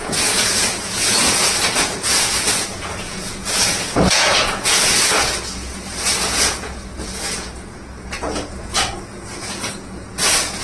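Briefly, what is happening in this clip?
Rustling and clattering of belongings being packed into a steel trunk, with scattered knocks as things are set down.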